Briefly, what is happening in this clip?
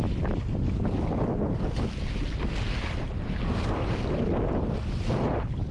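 Strong wind buffeting the camera microphone.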